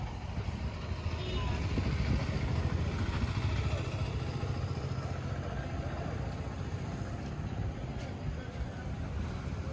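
Motorcycle taxi engines running close by, a steady low rumble, with voices in the background.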